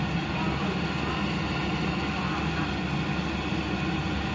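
Pot of chicken-foot broth at a rolling boil on the stove: a steady bubbling rumble with an even hum under it.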